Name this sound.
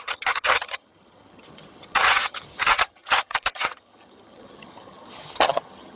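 metal tools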